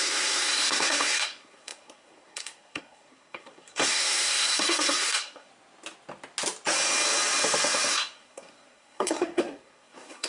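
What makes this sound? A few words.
cordless drill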